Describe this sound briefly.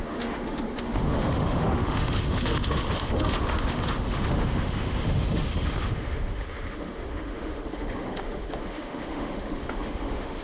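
Mountain bike riding down a rough dirt trail.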